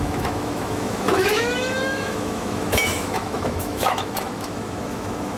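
Shoe sole press and workshop machinery humming steadily, with a few sharp mechanical clicks and a short rising whine about one and a half seconds in, as a climbing shoe is set on the press pad.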